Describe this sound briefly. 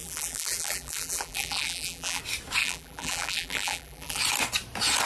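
Scissors cutting open a small foil-lined powder packet.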